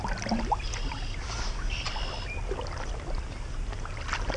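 Shallow creek water splashing and gurgling close to the surface as someone wades through it in waders, with many small irregular splashes.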